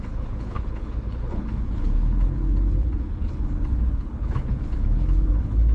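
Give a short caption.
Car driving along city streets: a steady low road and engine rumble, with a couple of brief faint clicks.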